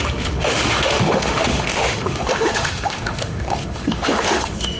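Water splashing and sloshing around a small plastic kayak, with scattered light knocks against the hull.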